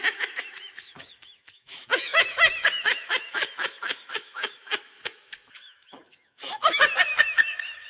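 A person laughing hard in quick, high-pitched bursts, in three fits with short breaks between.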